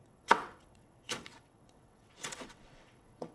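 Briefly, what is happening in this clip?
Kitchen knife slicing tomatoes on a plastic cutting board.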